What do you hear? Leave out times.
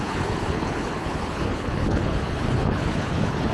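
Wind on the microphone, a loud, gusty low rumble of outdoor noise with no clear tone.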